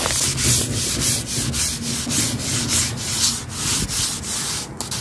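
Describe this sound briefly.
A sponge scrubbing over a wet mortar coating on a cement bowl in rapid rubbing strokes, texturing the surface.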